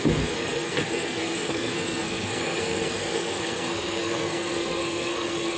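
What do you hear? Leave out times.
Vacuum motor running steadily with a constant whine.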